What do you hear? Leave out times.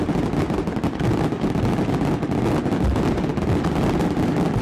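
Fireworks barrage of aerial shells bursting so densely that the explosions run together into one continuous, overloaded rumble.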